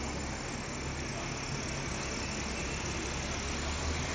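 Steady city street traffic noise: a constant low engine rumble and hum from nearby vehicles under a general din.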